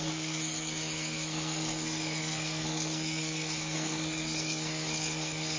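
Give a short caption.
Handheld angle grinder running steadily with an abrasive disc while a thin metal rod is held against the disc face and ground down to make it thinner, a steady motor hum under the hiss of the grinding.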